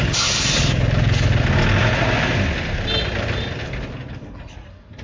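A motor vehicle's engine running loudly, with a short hiss about half a second in and a brief high beep about three seconds in. The engine sound then fades away over the last couple of seconds.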